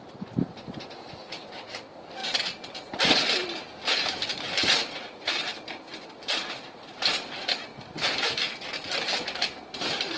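Trampoline springs and frame creaking and clinking with each bounce, about one bounce a second, starting around one and a half seconds in, with soft thumps from landings on the mat.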